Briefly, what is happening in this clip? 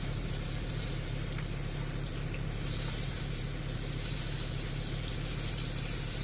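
Beef tenderloin steak sizzling in a pan over low heat, an uneven hiss over a steady low mechanical hum.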